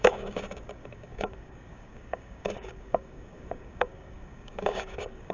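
Air King box fan running with a steady low whir, while a series of about ten irregular sharp clicks and knocks sounds over it, bunched near the start, in the middle and near the end.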